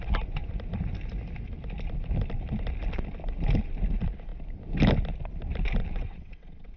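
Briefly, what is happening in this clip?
Mountain bike riding fast down a rocky dirt trail, heard from a camera on the rider's full-face helmet: a steady low rumble of tyres and wind broken by frequent knocks and clatters of the bike over rocks.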